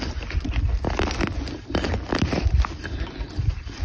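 Stainless steel shovel blade cutting into ground covered in dry pine needles and leaves to dig out a plug, with a few sharp crunches as it goes in.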